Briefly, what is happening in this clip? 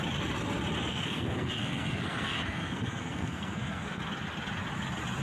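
Isuzu lorry's diesel engine idling steadily, with road traffic noise around it.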